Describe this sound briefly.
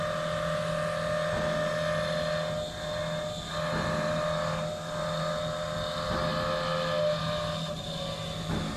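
Excitech five-axis CNC machining center running, its spindle head moving over the work.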